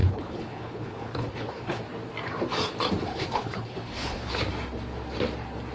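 English cream golden retriever puppy playing on its back on a hardwood floor, mouthing and pawing at a stuffed toy: a string of short scuffs, knocks and mouthing noises, with a sharp thump about a third of half a second in.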